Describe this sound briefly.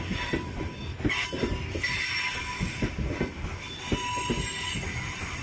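Loaded open-top gondola freight wagons rolling past at close range: a steady rumble and clatter of steel wheels on the rails.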